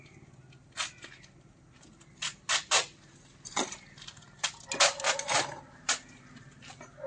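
A small hand trowel scraping and digging in a heap of loose potting soil, with hands pressing soil into a plastic pot. It makes a series of short, sharp scrapes that come thicker from about three and a half seconds in.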